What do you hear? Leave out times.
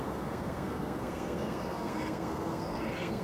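Ducks quacking on a park lake over a steady rustle of wind in the trees, with small birds chirping faintly in the background.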